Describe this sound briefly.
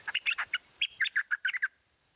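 Songbird singing, the bird called nok dok taeng in Thai: clear whistled phrases with rising and falling notes, broken by three loud bursts of rapid chattering notes. The last two bursts cut off suddenly.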